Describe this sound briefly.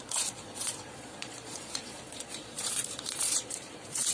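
Flaky crust of a baked puff-pastry triangle crackling and crunching faintly as fingers press and pull at it.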